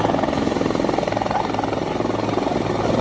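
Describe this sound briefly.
Helicopter landing close by: rotor and turbine running with a rapid, even rotor beat and a steady high whine.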